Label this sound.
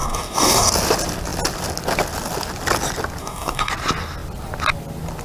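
rustling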